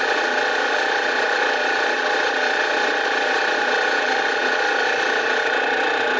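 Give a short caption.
Drill press running steadily, its bit drilling into a Glock pistol's slide, with a constant whine of several fixed tones over a hiss of cutting noise.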